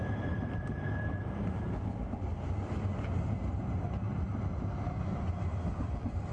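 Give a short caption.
Hudson-Bergen Light Rail trains and street traffic: a steady rumble.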